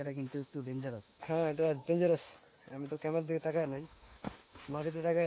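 A steady, high-pitched insect chorus running without a break, with a man's voice talking in short phrases over it.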